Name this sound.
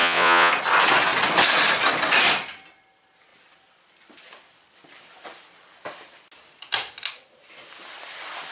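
garage door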